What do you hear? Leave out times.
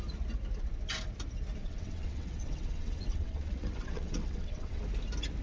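Steady low rumble of a moving vehicle heard from on board as it drives over a rough, unpaved road surface, with scattered short rattles and knocks.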